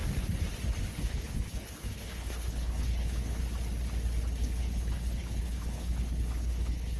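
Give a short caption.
Inside a semi-truck's cab at highway speed: a steady low drone of engine and tyres under a hiss of rain and road spray.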